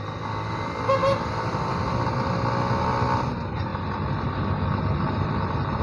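Steady motorcycle and road-traffic noise heard while riding, with a short vehicle horn toot about a second in.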